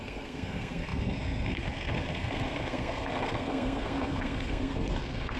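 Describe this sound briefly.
A 2018 Rocky Mountain Altitude C50 mountain bike being ridden along a dirt and gravel woodland trail: tyres rolling over dirt and stones.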